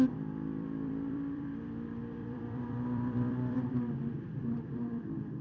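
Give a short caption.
Honda S2000's inline-four engine heard from inside the cabin at racing speed, revving hard through the gears.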